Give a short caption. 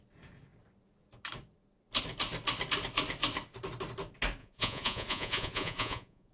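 Japanese-made 1960s Royal Mercury portable manual typewriter being typed on quickly, its keys and typebars clacking against the platen in fast runs broken by short pauses.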